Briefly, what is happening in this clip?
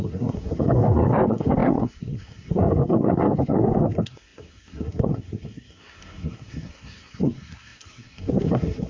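Wind buffeting the phone's microphone in gusts.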